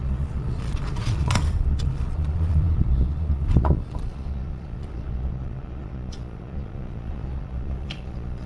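Low road-traffic rumble from a passing vehicle, swelling between about a half and three and a half seconds in and then easing, with a few light clicks over it.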